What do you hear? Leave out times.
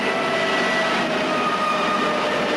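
Menck cable-operated crawler excavator working, its engine and drive running steadily with a wavering whine over the machinery noise.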